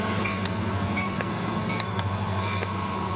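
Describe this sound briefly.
Diesel-electric locomotives running through a rail yard.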